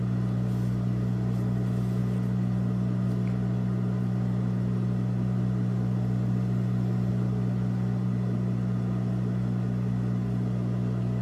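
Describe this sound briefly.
A steady low electric hum that holds one even pitch throughout.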